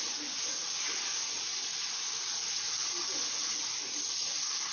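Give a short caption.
Tap water pouring steadily into a basin of kangkong (water spinach), splashing over the leaves as they are rinsed by hand.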